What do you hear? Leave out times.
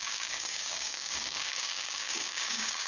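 Raw pork sausages frying in hot oil in a pan.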